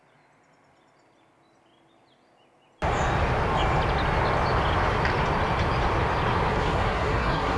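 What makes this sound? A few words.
ambient noise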